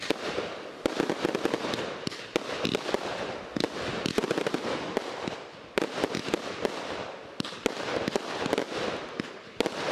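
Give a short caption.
Aerial fireworks display: many shells bursting in rapid succession.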